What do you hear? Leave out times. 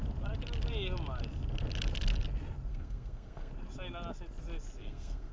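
Vehicle driving on a wet road in the rain: a steady low engine and road rumble, with rain and spray crackling against the vehicle throughout.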